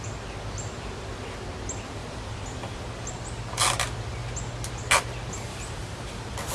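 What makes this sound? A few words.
strap fastening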